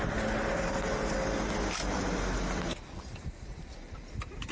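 Helicopter on the helipad running, a loud steady mechanical noise with a hum that sinks slightly in pitch, cut off abruptly about two and a half seconds in. Quieter scattered clicks and shuffling follow.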